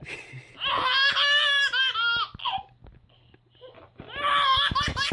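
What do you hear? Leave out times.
A baby laughing hard in two long fits.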